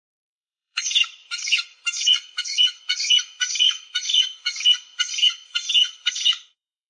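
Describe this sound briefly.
Bald eagle calling.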